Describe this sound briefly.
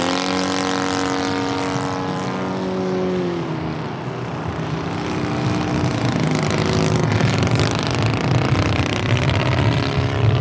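Combustion engine of a radio-controlled Fokker D.V scale biplane running in flight.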